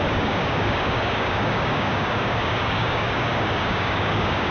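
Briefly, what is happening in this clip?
Steady, very loud rush of wind and propeller noise on the tiny onboard camera of a flying radio-controlled RV-4 model airplane, overloaded into an even hiss-like roar with no change through the flight.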